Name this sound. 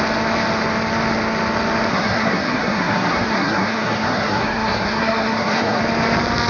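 RC aircraft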